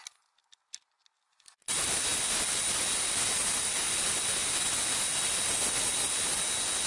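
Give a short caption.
Loud, steady noise from a woodworking power tool.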